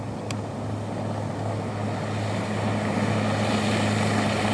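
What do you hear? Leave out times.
Engines of a 33-foot Catalina flybridge cruiser running at speed, a steady low drone with the rush of spray and wake off the hull.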